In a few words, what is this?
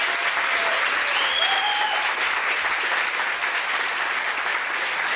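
audience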